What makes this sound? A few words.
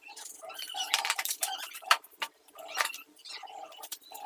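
wood scraping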